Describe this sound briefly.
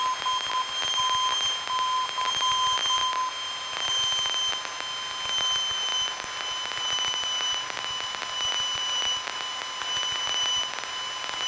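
Cabin noise of a Piper PA-28 light aircraft in flight: the piston engine and airflow, heard through a GoPro as a steady high whine with irregular clicks.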